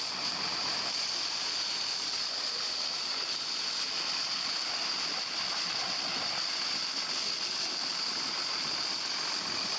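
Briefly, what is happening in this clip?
Powerful hose jet spraying steadily, hissing and splashing against a John Deere 7810 tractor's tyres and bodywork.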